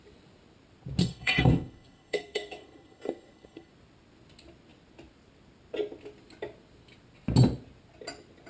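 Scattered clicks and knocks of a small-engine carburetor and its rubber fuel line being handled as the line is worked onto the carburetor's fitting, with the loudest knocks about one and a half seconds in and again about seven and a half seconds in.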